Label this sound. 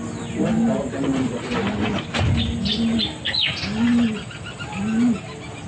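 dove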